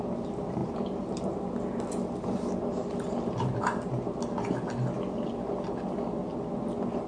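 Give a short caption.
Close-miked chewing and mouth sounds of a person eating French toast, with a knife and fork clicking and scraping on a plate now and then.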